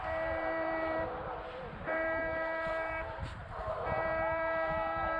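Hunting horn blown in three long blasts of about a second each, all on one steady note, with short gaps between them. Hounds holding a boar at bay give voice behind the horn. The horn is part of the noise the hunters make to keep the boar from crossing the road.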